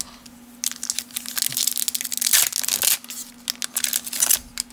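Foil wrapper of a 1991 Studio baseball card pack crinkling and tearing as it is ripped open, in a run of crackles loudest about two and a half to three seconds in.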